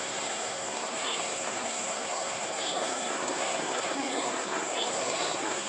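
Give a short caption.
Outdoor ambience: a steady high-pitched insect drone over a constant background noise, with a few short high chirps scattered through it.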